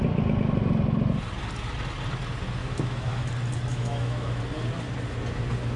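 Small motorbike engine running with a fast, even pulse, cutting off about one and a half seconds in. A steady low hum follows, from the shop's refrigerated drink coolers.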